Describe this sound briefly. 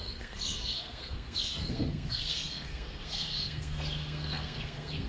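Birds chirping, many short high calls repeated again and again, over a steady low rumble of outdoor background noise.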